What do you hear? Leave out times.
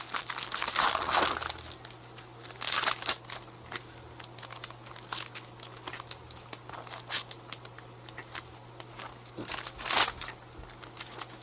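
Foil trading-card pack wrapper crinkled and torn open, with cards shuffled and tapped between gloved hands.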